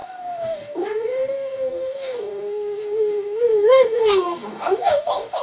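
Dog howling: one long howl that starts high, settles lower and wavers before breaking off about four and a half seconds in, followed by a few short broken howls.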